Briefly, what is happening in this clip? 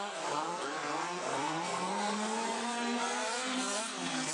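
Several quarter-scale RC race cars' small two-stroke gas engines running together, each one's pitch repeatedly climbing and dropping as the cars accelerate and lift off for the turns, overlapping one another.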